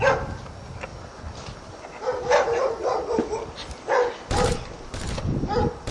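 A dog barking repeatedly, about ten short barks at uneven spacing.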